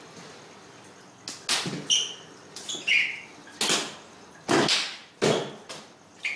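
Hands and forearms slapping and thudding together in close-range wing chun sparring: about ten sharp hits in quick flurries from about a second in. Footfalls and short squeaks of trainers on a wooden floor are mixed in.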